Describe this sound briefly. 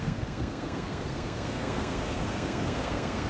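Ocean surf surging into a narrow rock inlet and breaking against its walls: a continuous rushing wash of churning sea water.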